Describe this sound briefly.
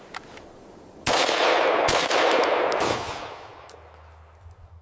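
AR-15-style rifle gunfire with echoing tails.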